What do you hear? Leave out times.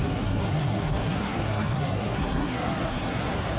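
Twin-engine business jet's rear-mounted turbofans at takeoff power during the takeoff roll.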